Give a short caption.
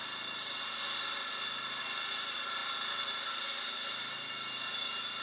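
Bartell gas-engine walk-behind concrete surface-preparation machine running on a new concrete slab, raising dust.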